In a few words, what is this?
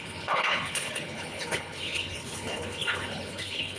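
bird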